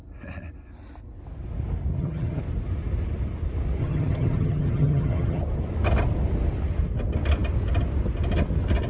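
A car driving on a gravel road, heard through a phone held out of the window: wind buffeting the microphone and a low rumble from the tyres on gravel start about one and a half seconds in, with scattered sharp clicks in the last few seconds.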